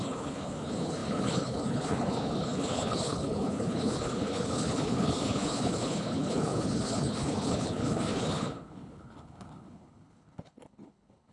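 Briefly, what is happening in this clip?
Propane gas torch burning with a steady roar, drying the edges of a freshly laid asphalt pothole patch.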